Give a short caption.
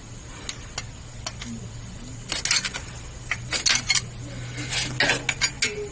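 Ring spanner and screwdriver clicking against the rocker arms and adjusting screws of a Maruti Suzuki Alto engine's valve gear during a tappet clearance adjustment. The clicks are sharp and scattered.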